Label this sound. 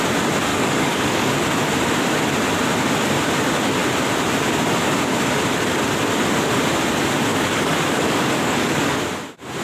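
ambient noise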